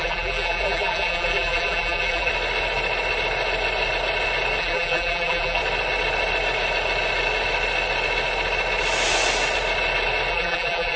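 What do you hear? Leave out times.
Steady electric whine of a radio-controlled model dump truck's tipper drive as the dump body slowly lifts to tip its load of stone.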